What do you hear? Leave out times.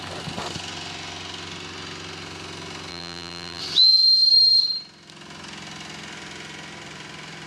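Wilesco D18 model steam engine running steadily.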